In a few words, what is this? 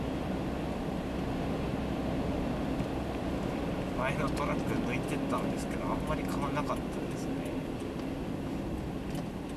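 car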